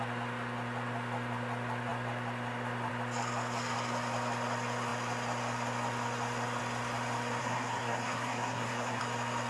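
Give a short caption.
Metal lathe running steadily while a wide high-speed-steel form tool cuts into a stainless steel part: a steady hum.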